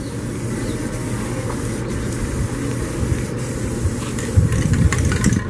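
Aerosol can of Rust-Oleum bright metallic spray paint spraying in a steady hiss, with wind rumbling on the microphone and a few clicks near the end.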